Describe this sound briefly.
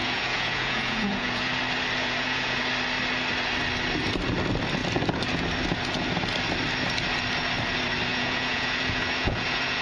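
A 1997 Crane Carrier LET garbage truck's diesel engine running with a steady hydraulic whine, with a few sharp metallic knocks as a wheeled cart is hooked onto the Wayne Royal GT rear loader's claw tipper.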